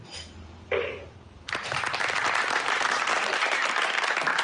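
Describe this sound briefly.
A few sharp clicks of pool balls.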